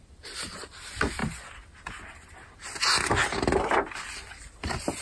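Handling noise from a hardcover picture book being moved and its page turned: paper rustling, loudest about halfway through, with a few light knocks.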